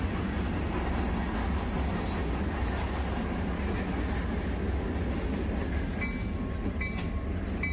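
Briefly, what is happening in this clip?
Freight train rolling past, a loud steady rumble with the wheels clacking over the rails.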